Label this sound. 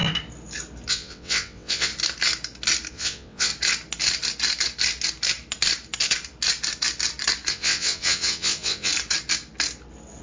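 pepper grinder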